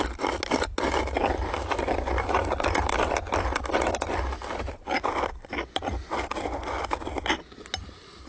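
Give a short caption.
Black peppercorns being crushed and ground in a small three-legged mortar by a round ball pestle twisted against it.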